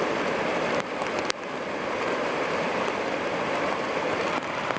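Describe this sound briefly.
Heavy rain and rushing floodwater.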